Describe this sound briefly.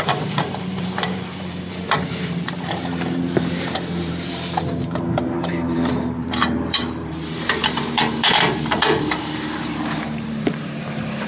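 Steel bolt and square steel tubing of a hinged stabilizer leg clanking and clinking as the leg is unpinned, swung down and bolted in place.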